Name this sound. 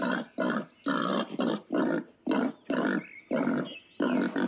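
warthog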